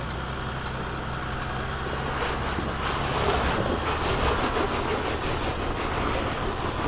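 A 2020 Jeep Wrangler's 3.0-litre EcoDiesel V6 turbodiesel crawls over a rocky ledge. It runs with a steady low drone, then grows louder and rougher about two and a half seconds in as it works harder on the climb.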